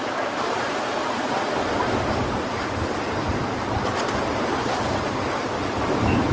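Storm-driven waves washing over a harbourside quay and choppy harbour water, with wind gusting on the microphone. The wind rumble comes in about two seconds in and is strongest near the end.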